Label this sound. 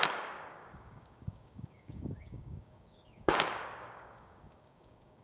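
pistol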